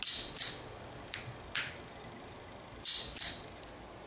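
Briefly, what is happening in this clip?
Small open-frame solenoid snapping its plunger in and back out, worked from a push button on a homemade control circuit.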